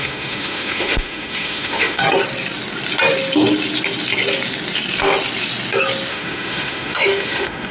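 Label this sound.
frying food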